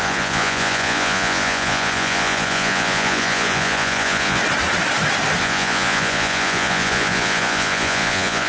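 Heavy rain pouring down steadily, a dense even hiss of rain striking the concrete ground, puddles and roofs.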